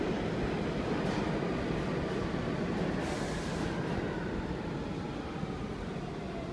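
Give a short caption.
New York City subway train running through a station and pulling away. A loud rumble carries a whine that falls steadily in pitch, with a few clicks from the wheels, and the sound fades as the train leaves.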